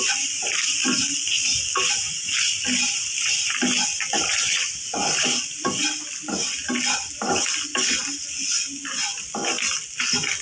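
Wooden spatula stirring and scraping a ground coconut and spice mixture around a non-stick pan in quick, irregular strokes, over a steady sizzle of hot oil. The mixture is being sautéed until its raw smell cooks off.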